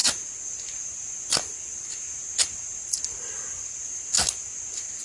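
Ferro rod struck with a hacksaw-blade striker, throwing sparks into tinder: short, sharp scrapes about every second or so, five main strikes with a few lighter ticks between and a quick double strike near the end.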